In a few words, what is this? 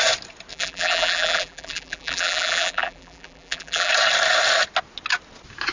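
cordless drill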